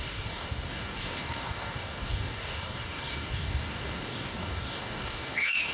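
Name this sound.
puppy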